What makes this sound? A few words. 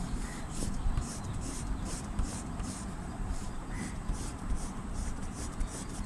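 oil pastel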